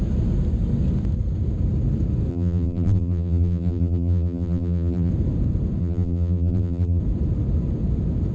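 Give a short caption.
Steady low rumble of jet airliner cabin noise with the engines running, its loudness holding even throughout. A couple of faint clicks sound above it.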